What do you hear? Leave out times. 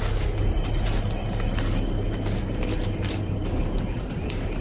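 Wood campfire burning down to embers, crackling with scattered small clicks and pops over a low steady background.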